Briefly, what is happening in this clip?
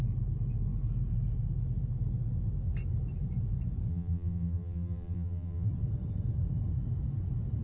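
Steady low rumble of road and engine noise heard from inside a moving car's cabin, with a few faint clicks scattered through it.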